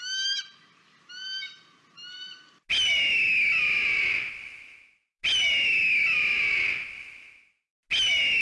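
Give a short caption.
Bird-of-prey calls.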